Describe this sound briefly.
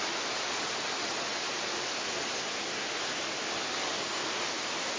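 Small waterfall pouring over boulders into a pool: a steady, unbroken rush of falling water.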